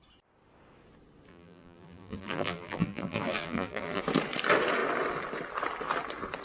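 Dry dog kibble poured from a plastic bag onto a sheet of cardboard: a dense rattling patter of pellets with the bag rustling. It starts about two seconds in.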